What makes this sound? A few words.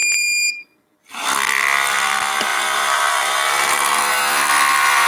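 espresso maker pump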